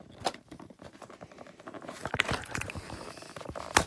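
Hands working a toy's cardboard packaging and its plastic ties free: a run of rustles, scrapes and small clicks, with a few sharp snaps, the loudest near the end.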